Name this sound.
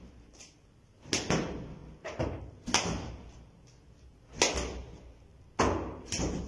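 lashing strikes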